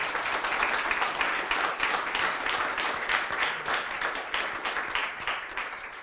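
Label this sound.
applause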